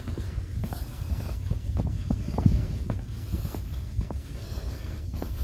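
Footsteps on a wooden boardwalk, about two a second, over a steady low rumble on the microphone.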